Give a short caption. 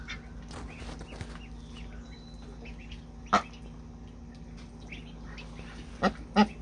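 Ducks and newly hatched ducklings calling: short scattered calls.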